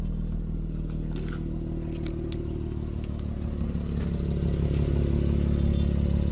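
The 2022 Honda Pilot's V6 running steadily with a loud exhaust note that sounds like a race car, because the catalytic converter has been cut out of the exhaust. It gets louder about two-thirds of the way in as the microphone goes under the car.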